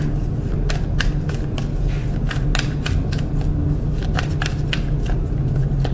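A tarot deck being shuffled overhand by hand: a run of quick, irregular crisp card clicks and snaps, several a second, over a low steady hum.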